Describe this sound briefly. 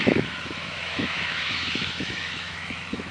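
Light single-engine propeller airplane on its takeoff run.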